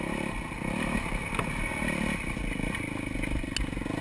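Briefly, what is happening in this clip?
Dirt bike engine running on a rough wooded trail.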